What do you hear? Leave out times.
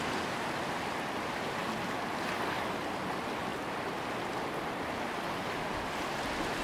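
Rushing creek water, a steady full rush.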